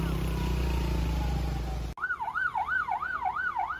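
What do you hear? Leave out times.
Police car siren. First a slow wail, rising and falling, over a loud low rumble.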